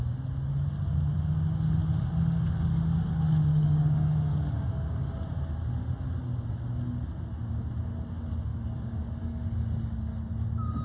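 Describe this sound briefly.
Garbage truck's diesel engine running, its pitch rising and falling as it revs and manoeuvres.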